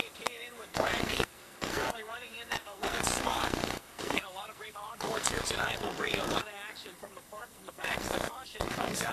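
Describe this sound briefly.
A field of dirt late model race cars' V8 engines running hard as the race starts, heard as loud, choppy bursts of engine noise that cut in and out irregularly.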